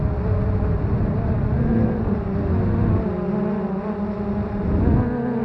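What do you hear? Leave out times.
Multirotor drone's electric motors and propellers whining in flight, heard through a camera mounted on the drone, over a low rumble.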